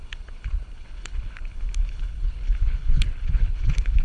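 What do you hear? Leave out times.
Labrador retriever running over dry fallen leaves, heard through a GoPro strapped to its back: heavy bumps from the harness-mounted camera with each stride and crackling leaves underfoot.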